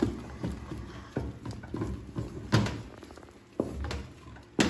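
Wooden cooking stick stirring and pressing thick, stiff ugali in a metal pot, with irregular knocks and thuds as the stick strikes the pot and the dough.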